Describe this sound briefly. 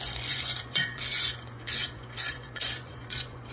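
Hand tools working on metal printer parts.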